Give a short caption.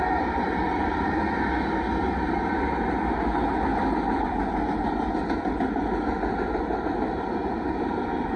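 Freight train of autorack cars rolling past at close range, with a steady rumble and rattle of steel wheels on rail.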